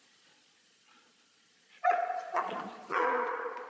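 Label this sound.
dog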